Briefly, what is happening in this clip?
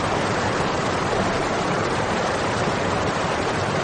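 Water from a floating-teapot fountain's spout pouring onto a stone and splashing into the pool below: a steady, even rushing splash.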